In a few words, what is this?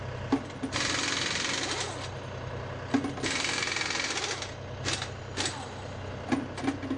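impact wrench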